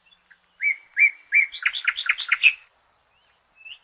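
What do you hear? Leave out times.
A small songbird singing in short phrases.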